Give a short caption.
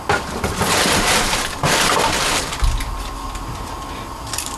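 Foil trading-card packs being torn open one after another.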